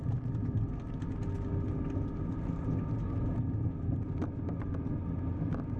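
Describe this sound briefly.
Cabin noise of an Airbus A320-family airliner rolling out on the runway after touchdown, spoilers up. A steady rumble of engines and wheels runs under a few thin whining engine tones, with brief rattles now and then.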